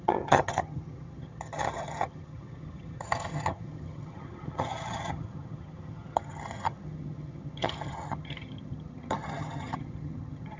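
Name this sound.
arc welder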